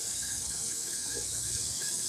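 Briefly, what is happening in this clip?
Steady high-pitched hiss throughout, over a low hum.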